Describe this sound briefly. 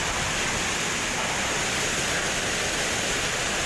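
Heavy rain pouring steadily in a strong windstorm, with wind thrashing the trees. Occasional short low thumps of wind buffeting the microphone.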